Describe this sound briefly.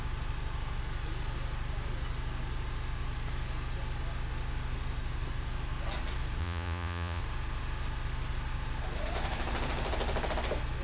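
Bobcat E32 mini excavator's diesel engine running steadily.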